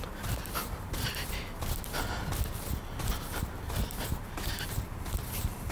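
Trainers landing again and again on artificial turf during continuous jumping: a faint, quick, uneven series of light thuds, several a second.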